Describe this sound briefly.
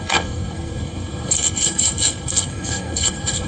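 Stiff bristle brush scrubbing the metal planetary gears of a Bosch GSR 12-2 cordless drill's gearbox, a run of quick scratchy strokes.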